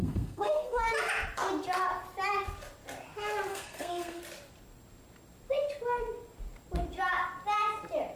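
Young children's voices talking and calling out in short bursts, with a quieter pause past the middle. There are a couple of low thumps, one at the start and one about seven seconds in.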